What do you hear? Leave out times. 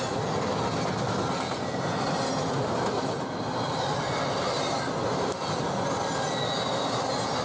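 Double-stack intermodal freight train passing at speed: a steady noise of steel wheels on rail, with repeated clacks and a faint, wavering high squeal from the wheels.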